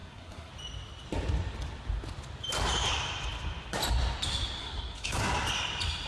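Badminton rally: about four sharp racket hits on the shuttlecock, roughly a second and a half apart, echoing in a large hall, mixed with footfalls and short high shoe squeaks on the wooden floor.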